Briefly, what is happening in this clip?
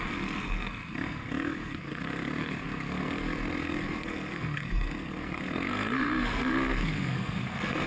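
Motocross bike engine heard on board, revving up and falling back over and over as the rider accelerates, shifts and backs off around the track, with several louder surges.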